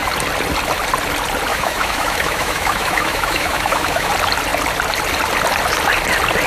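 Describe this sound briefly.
A brook babbling and trickling steadily, slowly growing louder.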